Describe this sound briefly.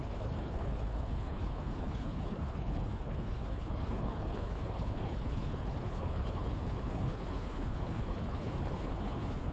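Steady, loud rumble of wind and road noise from a car driving along a street, heaviest in the low end, with no distinct engine note.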